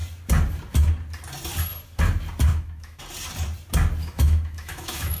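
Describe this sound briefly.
Wooden takabata hand loom weaving.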